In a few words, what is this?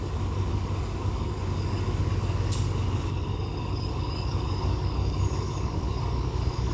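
diesel locomotive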